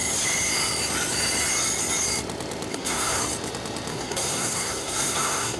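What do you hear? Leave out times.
Wilmont 2x72 belt grinder running a Scotch-Brite belt, with a titanium plate pressed to it in about four passes to take off burrs and soften the corners. Each pass gives a loud grinding hiss, and in the short gaps between passes the free-running belt ticks steadily.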